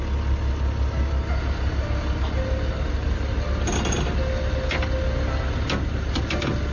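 A vehicle engine idling with a steady low rumble, with a few sharp knocks between about three and a half and six and a half seconds in.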